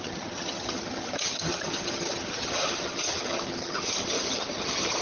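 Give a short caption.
Rustling and crackling of dry leaves and twigs, with scattered sharp snaps.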